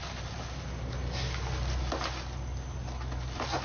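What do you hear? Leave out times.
Plastic bubble wrap rustling and crinkling as it is cut and pulled open by hand.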